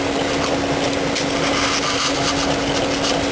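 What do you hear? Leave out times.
Handling noises of a polystyrene foam block being rubbed and set on a ceramic mug: soft scrapes and light knocks.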